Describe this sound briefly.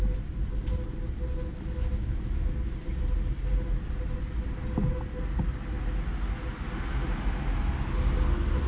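Street traffic rumble, low and steady, with a thin continuous hum above it.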